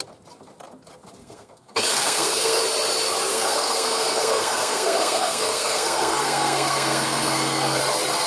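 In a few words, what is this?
jigsaw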